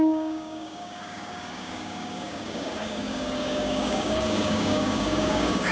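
Suburban electric train's horn blast that cuts off under half a second in, followed by the train's low running rumble and wheel noise building steadily as it pulls away from the platform.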